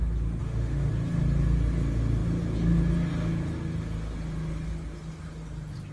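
A motor vehicle's engine rumbling, growing louder to a peak about one and a half to two and a half seconds in and then fading away.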